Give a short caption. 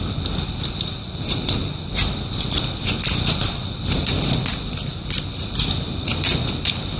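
A few scattered clicks of coins being handled.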